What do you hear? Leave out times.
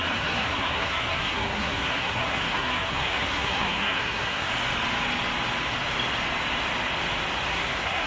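DAF CF85 tractor unit's Paccar MX diesel engine idling with a steady hum.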